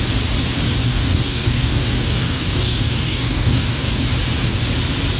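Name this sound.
spray gun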